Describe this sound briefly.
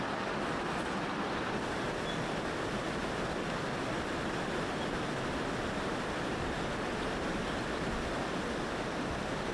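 River water rushing over rocks, a steady even rush.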